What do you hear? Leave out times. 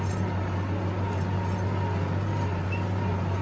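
Farm tractor's diesel engine running steadily under load while it pulls a disc harrow through the field.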